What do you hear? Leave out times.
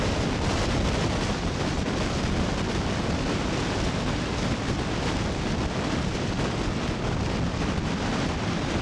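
Loud, steady wind noise buffeting the microphone of a camera riding along a road.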